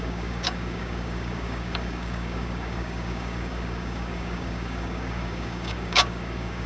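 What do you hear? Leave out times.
Small clicks and taps as a wooden dowel presses and flattens wet, glue-soaked sinew along the wooden back of an Osage orange bow, over a steady low electrical hum.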